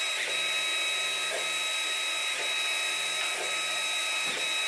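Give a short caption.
Monoprice Maker Select Mini 3D printer printing: its stepper motors give a steady whine of several high tones, with small blips as the print head changes direction.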